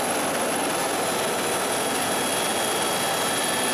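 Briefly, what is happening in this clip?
Helicopter turbine and rotors running steadily, heard inside the cabin.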